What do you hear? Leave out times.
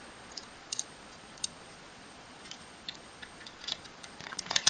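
Small metal hand tools clicking and tapping against the plastic printhead housing and its parts during reassembly.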